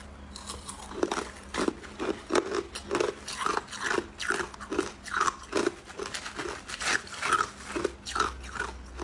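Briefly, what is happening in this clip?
Hard ice cubes being crunched between the teeth, a continuous run of sharp, closely spaced crunches as mouthful after mouthful is chewed.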